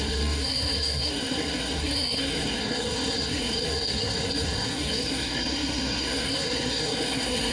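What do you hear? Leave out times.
Small electric drive motors of a radio-controlled model construction machine running with a steady whine.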